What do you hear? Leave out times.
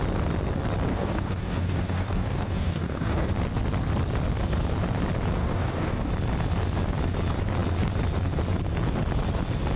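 Multirotor drone's motors and propellers running steadily, picked up by the drone's own onboard camera, with wind on the microphone.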